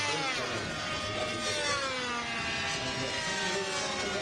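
Engine of a radio-controlled scale model fighter plane running in flight, a steady propeller drone whose pitch slides steadily downward as it passes.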